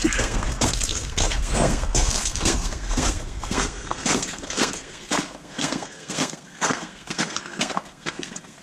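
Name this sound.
footsteps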